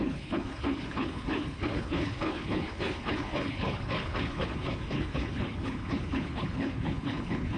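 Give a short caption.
Molli 900 mm narrow-gauge steam locomotive 99 2324-4 pulling away with a train.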